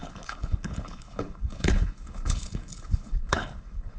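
Irregular sharp knocks and clacks, a few each second, some louder than others, the loudest about two seconds in.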